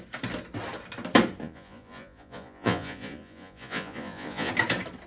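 Flexible plastic drawer-runner strip being pressed and snapped into the grooves of a sheet-metal drawer cabinet: irregular clicks and knocks about every second, with rustling handling noise between them.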